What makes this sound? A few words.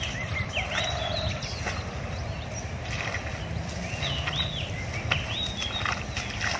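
birds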